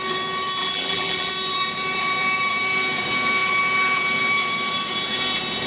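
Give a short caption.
Scheppach Basato 5-4 band saw running with a steady, many-toned whine.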